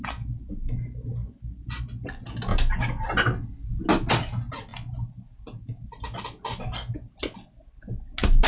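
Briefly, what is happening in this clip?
Trading cards being handled and flipped through, giving scattered, irregular sharp clicks and snaps, over a low steady hum.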